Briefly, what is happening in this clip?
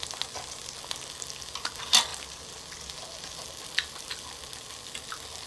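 Asparagus and melting cheese sizzling on a hot grill pan: a steady frying hiss with small crackles and pops.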